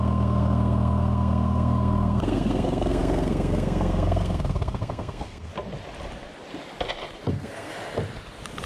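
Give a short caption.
A small boat's outboard motor runs at a steady speed.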